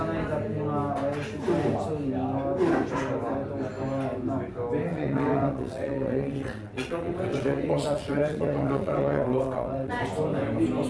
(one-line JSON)
{"title": "Braník station cafe, Pikovická, Praha, Czechia - Braník station cafe", "date": "2022-04-06 10:30:00", "description": "This cafe is one of the few station cafes in Prague still operating. it is very popular with local workers for lunch. We were just drinking coffee, but the food looked pretty good.", "latitude": "50.03", "longitude": "14.41", "altitude": "195", "timezone": "Europe/Prague"}